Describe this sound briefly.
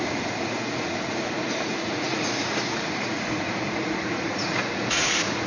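Toilet-paper converting and packing machinery running: a steady mechanical hum with frequent clicks and clatter.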